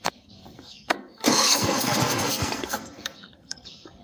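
Lawn tractor's 12 hp Tecumseh engine being cranked by its starter with the ignition key: a couple of clicks, then about a second and a half of loud cranking that dies away without the engine settling into a run.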